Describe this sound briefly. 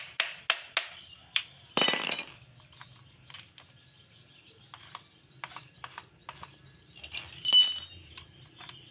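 Metal parts of a homemade steel drill mortising attachment being handled and fitted onto a corded electric drill.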